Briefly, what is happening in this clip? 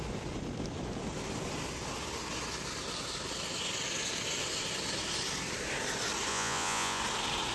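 Heavy-vehicle engines droning steadily with tyre and wind noise, heard from a moving vehicle close behind a bus and a truck on an uphill road.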